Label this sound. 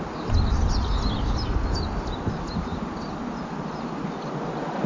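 wind noise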